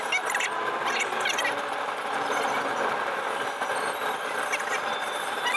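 Car engine and road noise heard inside the cabin while driving along a narrow lane, with many short, high squeaks and chirps over the steady noise.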